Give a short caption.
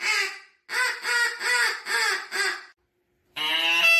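A wooden goose call blown in runs of honks: two quick strings of about five notes each.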